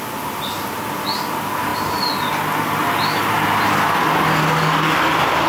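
About five short, high bird chirps over a background rushing noise that builds steadily louder toward the end.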